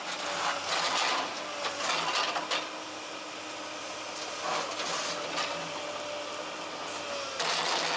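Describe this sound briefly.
Komatsu PC200LC-8 hydraulic excavator running.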